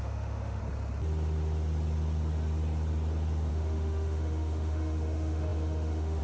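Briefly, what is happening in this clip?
Cessna 172SP's four-cylinder Lycoming engine and propeller running at low power, heard from inside the cabin as a loud, low drone.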